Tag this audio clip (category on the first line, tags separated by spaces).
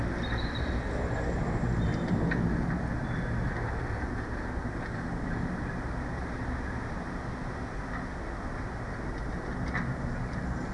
Soundscapes > Nature
artistic-intervention data-to-sound nature weather-data